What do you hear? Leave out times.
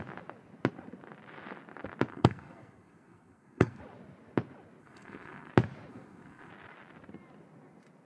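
Aerial firework shells by Sato Enka bursting in a rapid series of sharp booms.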